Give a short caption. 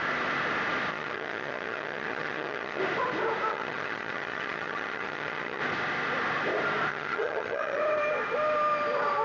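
Steady hiss and hum of an old video soundtrack.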